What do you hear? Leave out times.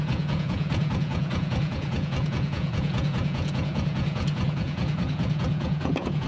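A fishing boat's engine running steadily, with a fast, even chugging.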